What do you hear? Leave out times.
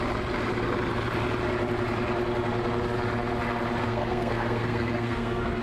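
Helicopter running steadily overhead, a loud even drone of rotor and turbine with several steady tones.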